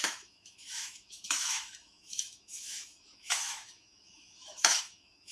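Dry ladoo mixture of roasted urad and moong dal flour, sugar and dry fruits being stirred by hand in a vessel: about eight short scraping, rustling strokes, a little more than one a second.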